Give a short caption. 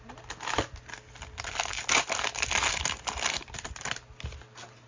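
Cellophane wrapper of a 2021 Panini Mosaic football cello pack crinkling as it is worked and torn open by hand, in two long spells of crackling.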